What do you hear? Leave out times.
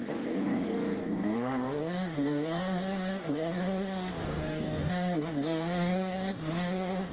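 Yamaha YZ125 two-stroke single-cylinder dirt bike engine under way, revving up and falling back again and again as it pulls through the gears.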